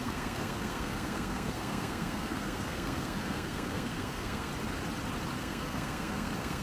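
Rain-swollen creek in flood, water rushing and cascading over rocks in a steady, unbroken rush.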